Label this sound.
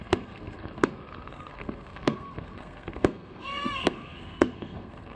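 fireworks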